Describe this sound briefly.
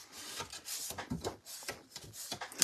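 Sheets of white cardstock being handled and slid over a craft mat: faint rustling and scraping with small taps.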